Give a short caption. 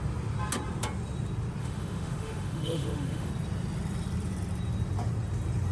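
Steady low rumble of road traffic.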